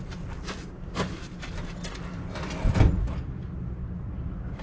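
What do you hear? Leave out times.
Scattered clanks and knocks of hand-tool work on a truck's front suspension.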